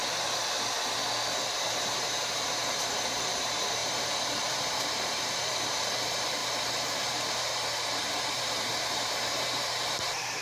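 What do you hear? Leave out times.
Prusa i3-type 3D printer running mid-print: its cooling fans whir steadily over a low hum.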